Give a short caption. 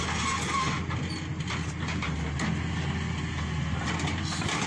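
Tracked hydraulic excavator's diesel engine running steadily under load.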